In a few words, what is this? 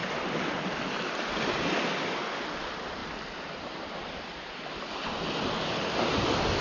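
ocean waves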